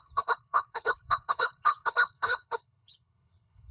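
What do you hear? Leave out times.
Chukar partridge calling.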